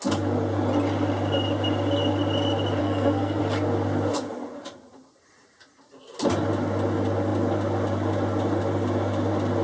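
Boxford lathe's motor and gear train running in two runs of about four seconds each, with a short pause between, over a steady low hum: a screw-cutting pass on a phosphor bronze nut, then the lathe run back with the half nuts still engaged to return the tool to the start.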